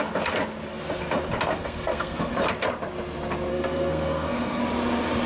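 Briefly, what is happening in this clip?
Doosan DX180 LC crawler excavator working.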